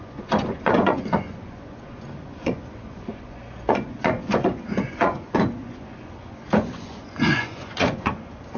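Irregular knocks and clunks of a steering gear being worked by hand against the surrounding metal parts under the car, in short clusters with gaps between them.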